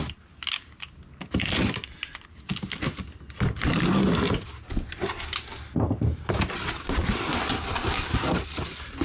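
Cardboard box and packaging being rummaged through while parts are lifted out. There are irregular knocks and bumps, and stretches of rustling, the longest about four seconds in and from six to nine seconds in.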